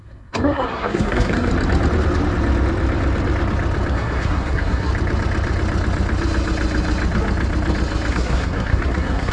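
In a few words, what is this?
tractor engine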